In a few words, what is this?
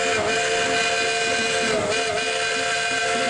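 steam whistle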